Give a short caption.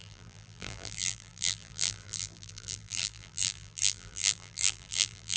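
Hand ratchet wrench turning bolts.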